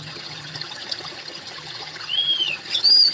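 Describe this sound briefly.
Steady trickling and splashing of a small stream.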